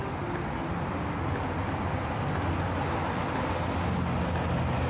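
Steady low rumble of road traffic, swelling slightly about four seconds in.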